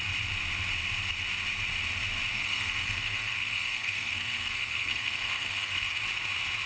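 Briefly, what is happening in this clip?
Honda Civic driven at speed on track laps: its engine runs with a pitch that rises and falls several times, under a loud, steady rush of wind and road noise.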